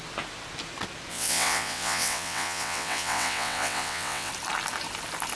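Water pouring into a pouch of freeze-dried pasta to rehydrate it, a steady splashing stream that starts about a second in, just after a single short click.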